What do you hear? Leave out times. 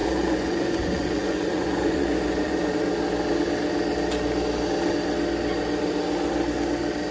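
Capsule coffee machine running as it brews espresso into a mug.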